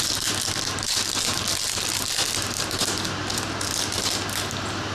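Foil wrapper of a Topps Chrome trading card pack crinkling and tearing as it is ripped open by hand, with quick irregular crackles that die down near the end.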